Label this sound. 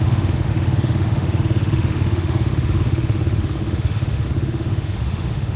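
engine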